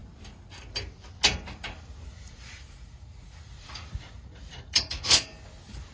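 Scattered sharp knocks and clicks of metal MOLLE shelf panels and mounting brackets being handled and fitted, the loudest near one and a half seconds in and a close pair about five seconds in.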